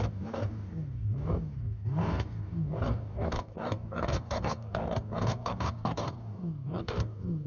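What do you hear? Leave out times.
Mercedes-Benz W204 C-Class engine revved in place over and over.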